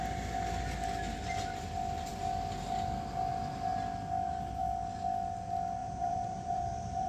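Japanese railway level-crossing warning bell ringing, an even single-pitched ding about twice a second, as the barrier arms come down for an approaching train.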